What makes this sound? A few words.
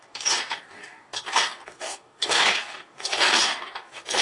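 engine hoist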